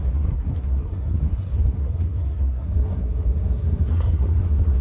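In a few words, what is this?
car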